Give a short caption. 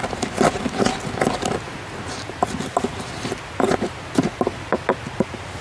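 Wooden pestle pounding and grinding green herbs in a wooden mortar: a dense, irregular run of short wooden knocks.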